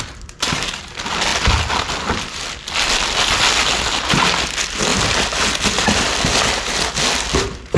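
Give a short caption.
Packaging material crinkling and rustling, with scattered knocks, as a part is packed back into its box.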